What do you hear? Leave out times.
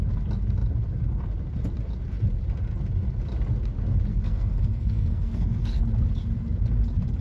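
Camper van's engine running at low speed on a rough dirt-road descent, its pitch slowly rising and falling with the throttle.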